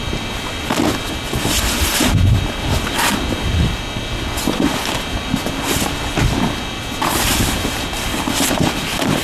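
Tent fabric of a Bunkhouse motorcycle camper being pulled out and unfolded by hand: rustling and crinkling handling noise with scattered knocks, a sharp one just under a second in and the loudest near the end.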